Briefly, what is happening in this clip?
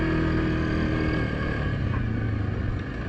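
2019 Suzuki King Quad 750 ATV's single-cylinder engine running under way on a dirt trail, its pitch rising and falling with the throttle.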